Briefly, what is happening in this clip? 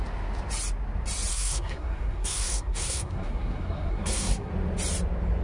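Aerosol spray can of white primer paint being sprayed in short bursts.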